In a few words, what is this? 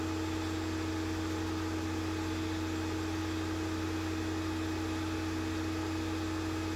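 drilling rig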